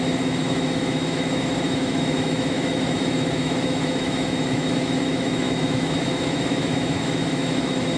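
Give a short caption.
Cabin sound of a single-engine light aircraft's piston engine and propeller running steadily on a landing approach.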